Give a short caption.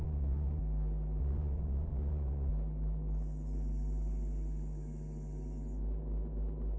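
Tractor engine running steadily and loudly close by as the tractor drives off.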